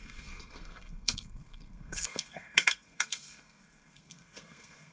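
Soup noodles being eaten: slurping and chewing, with utensils clinking against a bowl. The eating is busy for about the first two and a half seconds, then drops to a few scattered clicks.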